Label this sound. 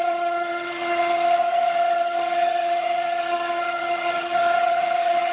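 CNC router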